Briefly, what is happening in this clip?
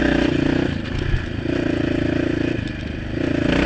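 ATV engine revving up and easing off several times under throttle on a rough dirt trail, with a few sharp knocks as the quad bounces over the ground.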